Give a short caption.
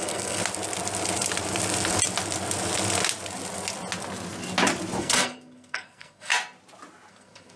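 Freshly lit coal and wood fire crackling in the open firebox of a steam tug's coal-fired boiler, drawn hard by the draft of the already hot boiler, over a steady low hum.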